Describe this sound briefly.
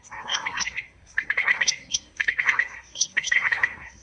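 Caged quails calling, many birds over one another in a dense, steady run of short chirping calls.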